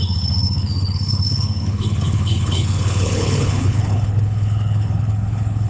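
Bajaj tricycle's small engine running with a steady, even hum.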